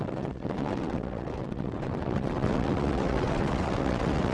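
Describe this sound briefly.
Motorboats running at planing speed, heard from aboard one of them: a steady engine drone under heavy wind buffeting on the microphone and rushing water.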